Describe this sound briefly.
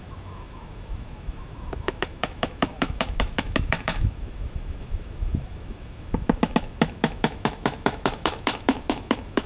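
Hammer driving nails into the top of a larch-log nest box: three runs of quick, sharp strikes, each speeding up as the nail goes home.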